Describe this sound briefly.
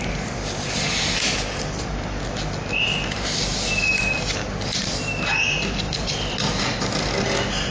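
A sheet of paper being handled and folded, rustling and crinkling, with sharp crackles and clicks as creases are pressed in.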